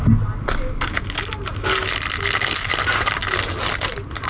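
Trading cards and a foil card-pack wrapper being handled: a light knock about a third of a second in, then from about two seconds in a dense stretch of crinkling and tearing.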